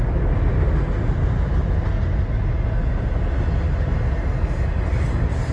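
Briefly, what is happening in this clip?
Freight train's autorack cars rolling past, steel wheels on the rails making a steady low rumble.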